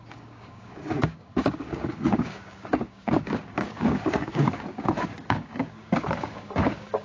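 Goat kid scrambling and wrestling inside a cardboard box, the cardboard knocking, scraping and crinkling in irregular bursts from about a second in.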